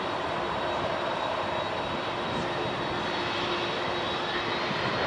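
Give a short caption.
Boeing 747-400's four jet engines at takeoff thrust as the airliner lifts off and climbs away.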